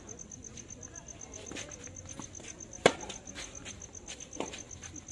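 Tennis ball struck by rackets during a rally: a sharp pop about three seconds in and a fainter one about a second and a half later. Crickets chirp steadily in a fast pulse behind it.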